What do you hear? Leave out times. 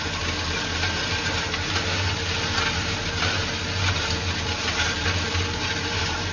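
Massey Ferguson tractor engine running steadily under load, driving a PTO-powered Kuhn flail mower that is chopping and mulching overgrown grass and brambles. The flail rotor's noise sits over the engine note throughout.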